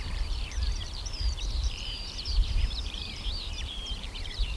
Drents-Friese Wold 3a - Silence#3a